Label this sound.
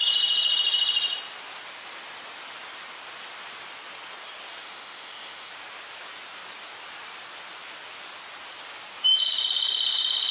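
flycatcher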